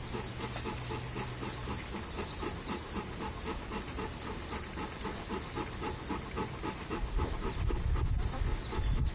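A dog panting softly in a quick, even rhythm. A few low thuds come in near the end.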